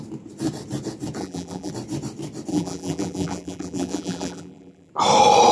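A small, cheap serrated pumpkin-carving saw sawing back and forth through the rind around a pumpkin's stem in quick, even strokes. The sawing stops about four and a half seconds in. Just before the end there is a short, loud vocal sound.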